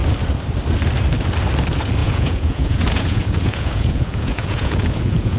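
Heavy wind buffeting the GoPro Hero 11 microphone on a fast mountain bike descent, a steady low rumble, over tyre noise on the dirt trail. Scattered clicks and rattles from the bike over stony ground, bunched about two and a half seconds in.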